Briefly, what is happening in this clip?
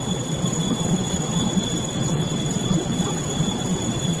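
Steady outdoor background noise with a constant, unchanging high-pitched whine; no distinct event stands out.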